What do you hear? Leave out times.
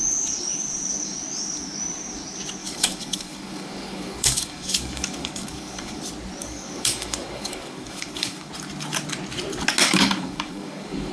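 A white plastic USB-C charge cable being coiled and handled: its plugs and loops click and rattle a few times.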